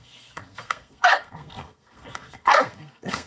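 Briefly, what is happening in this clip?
A corgi and a Belgian Malinois play-fighting.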